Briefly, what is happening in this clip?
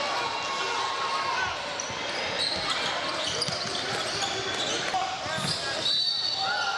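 Live indoor basketball game sound: a basketball bouncing on a hardwood court, short high sneaker squeaks, and the voices of players and spectators, all echoing in a large gym.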